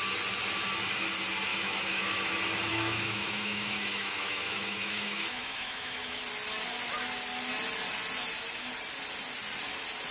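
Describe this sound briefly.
Angle grinders cutting through a steel bar with abrasive cut-off discs, a steady high-pitched grinding whine.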